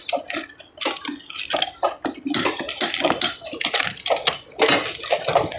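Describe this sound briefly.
Irregular metallic clinks and knocks of hand tools striking steel rail and its fittings during a rail repair: many sharp strikes.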